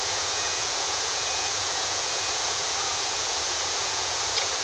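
Steady, even rushing noise with no distinct events, typical of wind on an outdoor microphone.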